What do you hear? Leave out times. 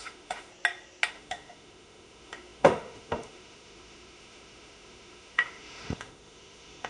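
A spatula tapping and scraping against a bowl and a ceramic baking dish as cooked sushi rice is scraped out and spread: a scattering of light clicks and knocks.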